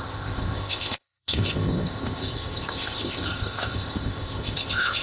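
Small birds chirping and trilling in short phrases over a steady low background hum of outdoor noise. The sound cuts out completely for a moment about a second in.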